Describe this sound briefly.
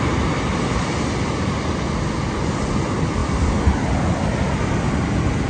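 Steady rushing roar of wind buffeting the microphone over breaking surf.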